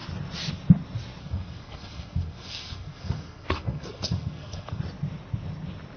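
Low room noise with a few soft breaths or sniffs and scattered small clicks and knocks, like a hand moving against a paper cup on a table.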